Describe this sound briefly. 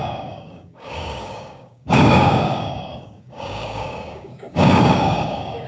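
A man breathing heavily and slowly straight into a handheld microphone, imitating a creepy caller's heavy breathing on the phone. There are three loud, drawn-out breaths, each fading away, with quieter breaths between them.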